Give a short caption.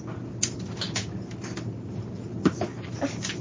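Small plastic Lego bricks clicking and tapping as they are picked through on a wooden table and pressed together: scattered single clicks.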